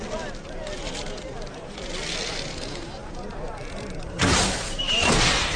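An arrow shot from a bow and striking its target: two sharp, loud sounds about a second apart near the end, the second one led in by a brief whistle. Faint voices murmur underneath.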